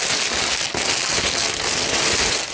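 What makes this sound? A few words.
fabric and packaging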